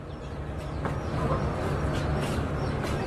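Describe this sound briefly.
Chicks peeping: a run of short, high, falling cheeps repeated throughout.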